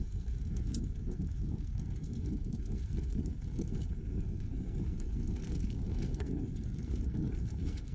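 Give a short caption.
Mountain bike rolling along a dirt singletrack, heard from a handlebar-mounted camera: a steady low rush of wind and tyre noise, with frequent small clicks and rattles from the bike over the bumps.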